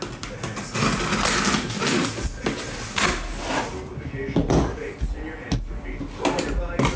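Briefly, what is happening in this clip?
Cardboard case being opened by hand and the boxes inside handled: cardboard rustling and scraping, with sharp knocks and clicks throughout.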